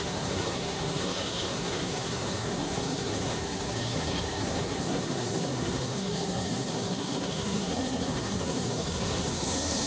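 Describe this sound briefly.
Helicopter running on the ground: a loud, steady engine and rotor noise with a high whine.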